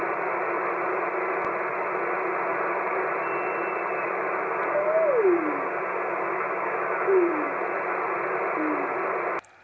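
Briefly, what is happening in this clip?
Shortwave receiver audio from a KiwiSDR web receiver on the 40 m band.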